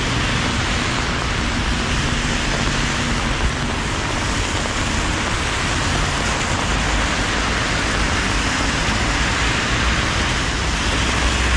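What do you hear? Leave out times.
Steady rain hiss with car tyres swishing on the wet road and engines rumbling low as traffic passes.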